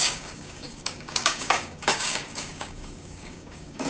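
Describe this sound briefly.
Paper French-fry bag rustling and crinkling as fries are shaken out of it onto a metal tray, heard as scattered soft rustles and light taps.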